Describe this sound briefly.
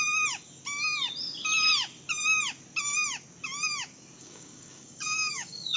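A small bird caught in a mist net, held in the hand while being untangled, calls over and over.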